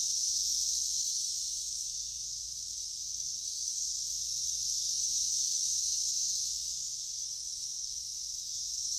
Soundscapes > Nature
Cicadas: Small Creek
Brood XIV of 17 year cicadas emerged on 19 May 2025 in the Bluegrass region of central Kentucky, USA. It was a few days before they began singing. Over the course of about 2 weeks, the singing increased, and was at its peak in the afternoons. At first each insect was swelling at his own rate, but over the course of several days, the swelling became synchronized. This recording was made on 4 June 2025, beginning at 16:29 in a wooded area near a small creek. Temperature was about 30.5 degrees Celsius. Very little wind. In addition tot he cicadas, you may hear a distant lawn mower, an occasional flyby of a single engine prop plane, ands occasional birds- a woodpecker and a mourning dove. Microphone was a Joesphson C700S. MS output was encoded to LR stereo in post. Field recorder was a Sound Devices MixPre 10-2.
field-recording, insects, MS-recording, nature, summer